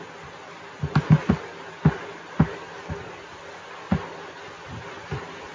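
About a dozen soft low thumps close to the microphone at irregular intervals, several in a quick cluster a bit under one and a half seconds in, from mouse clicks and handling at the computer desk. A faint steady electrical hum lies under them.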